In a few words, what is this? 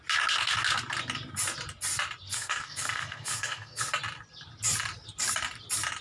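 spray can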